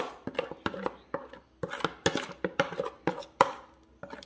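A kitchen utensil repeatedly knocking and scraping against cookware as thick pamonha batter is spooned into a greased baking pan. The knocks are irregular, about three to four a second, with a light metallic ring.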